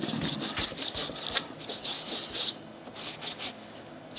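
Small hand brush scrubbing a Puma sneaker's sole and midsole in quick back-and-forth strokes. The strokes break off briefly past halfway, come back for a few strokes, and stop near the end.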